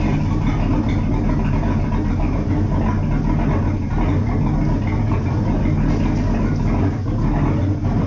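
1974 Century Resorter's Ford 302 V8 inboard idling steadily, just started, its exhaust running through newly installed Hardin marine mufflers.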